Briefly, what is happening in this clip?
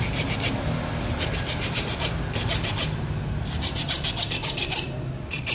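Hacksaw cutting through PVC plastic pipe.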